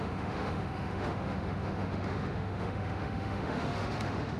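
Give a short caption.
Motorcycle riding at steady road speed: the engine hums low and steady under heavy wind noise buffeting the microphone.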